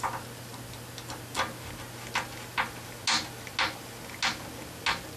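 A small precision screwdriver turning a tiny screw into a model car's frame: a string of about nine sharp clicks, roughly one every half second, the loudest near the middle.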